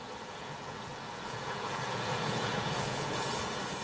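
A broad rushing noise, like a plane passing overhead, that swells up about halfway through and eases off near the end.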